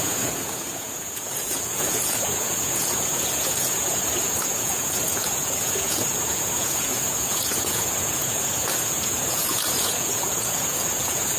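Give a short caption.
Steady rush of a large river with a steady high-pitched drone above it. Over it come wet squelching, dribbling and a few small splashes and knocks as grated coconut and torch-ginger fruit are squeezed by hand into coconut milk in a plastic bowl and the liquid is poured into a pan.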